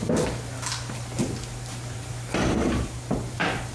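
A handful of short knocks and clatters of objects being handled on a table, the loudest about two and a half seconds in, over a steady low hum.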